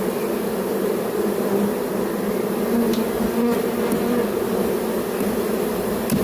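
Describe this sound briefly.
Honeybees humming steadily around an open hive, a dense buzz that never lets up. A few light knocks of wooden frames being set into the hive box sound over it.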